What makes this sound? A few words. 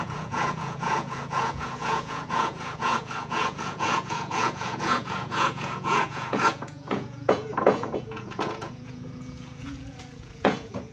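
hand saw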